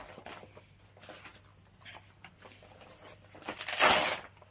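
Handling noises of a folding camping chair being assembled: the fabric seat rustling and its metal poles clicking and scraping. A louder rustling scrape comes about four seconds in and lasts about half a second.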